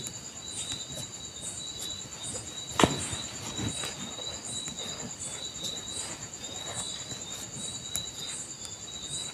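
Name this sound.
cricket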